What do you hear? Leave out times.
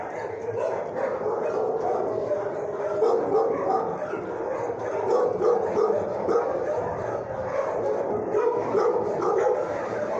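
Many shelter dogs barking and yelping together in a continuous din that never breaks.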